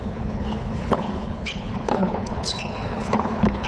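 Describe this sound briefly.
A tennis rally on a hard court.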